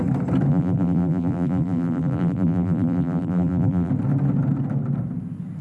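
Taiko drums played in a fast continuous roll, a dense low rumble without separate strokes that fades over the last second.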